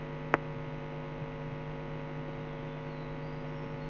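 Low, steady electrical mains hum with faint hiss from the recording chain, and a single faint click about half a second in.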